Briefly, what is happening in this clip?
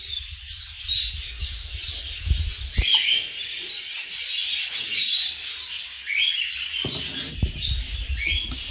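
A brood of forpus parrotlet chicks chirping rapidly and continuously in shrill, overlapping calls. A low rumble from the box being handled comes and goes underneath.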